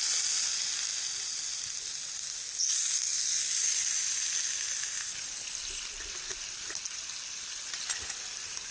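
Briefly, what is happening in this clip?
Bacon frying in a metal pan over a campfire, sizzling steadily.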